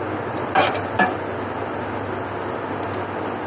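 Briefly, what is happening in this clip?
Serving spoon clinking against dishware as shrimp curry is spooned into a serving dish.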